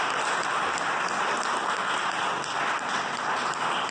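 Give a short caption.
Audience applauding.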